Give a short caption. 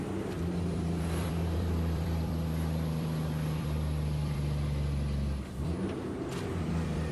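Shacman F3000 heavy truck's diesel engine, heard from inside the cab, pulling steadily under way.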